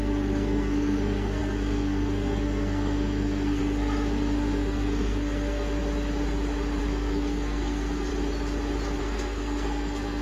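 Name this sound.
locomotive engine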